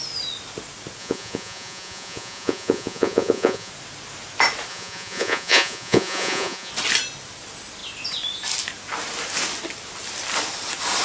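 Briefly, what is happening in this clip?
Metal hand tools clinking as they are put down, a quick run of light taps, and a few knocks from a wooden sand-casting moulding flask being handled and stood on its edge.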